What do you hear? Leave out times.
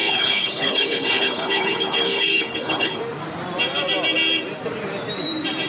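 Voices of a street crowd with vehicle horns honking in traffic.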